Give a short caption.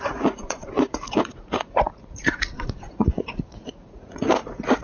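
Mouth chewing and biting through powder-coated shaved ice, a fast run of crisp crunches.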